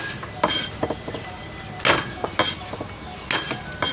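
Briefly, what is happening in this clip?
Kitchen knife chopping garlic cloves on a wooden cutting board.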